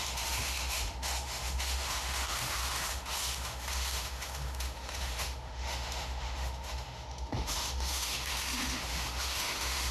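Honeycomb kraft-paper wrapping and tissue paper crinkling and rustling as hands pull them apart, with one sharper click about halfway through.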